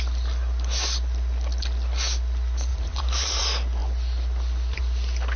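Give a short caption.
A person slurping and chewing a mouthful of Chapagetti instant black-bean noodles: a few short, wet slurps.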